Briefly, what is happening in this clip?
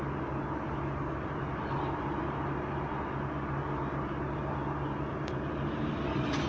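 Steady engine and tyre noise of a car driving at road speed, heard from inside the cabin.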